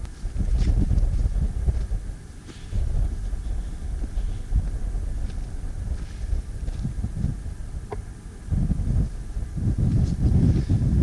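Wind buffeting a small action camera's microphone in gusts: a loud, low rumble that swells and drops, easing briefly twice.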